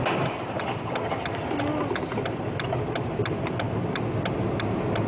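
Turn-signal relay inside the car clicking steadily, about three clicks a second. About a third of a second in comes a single loud bang, the impact of a car collision at the intersection.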